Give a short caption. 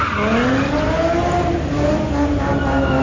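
A car engine held at high revs while its tyres squeal in a drift, the pitch rising and falling with the throttle.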